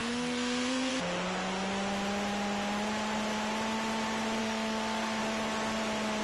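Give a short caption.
Motor and propeller of a T-28 RC model plane, heard from a camera on the airframe under a loud rush of wind over the microphone. The propeller hum shifts pitch in steps several times as the throttle changes.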